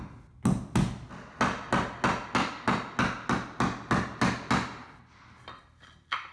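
Hammer driving a pressure-treated 2x4 block in under a floor joist: a fast, even run of wooden blows, about three a second, then a pause and a couple of lighter hits near the end.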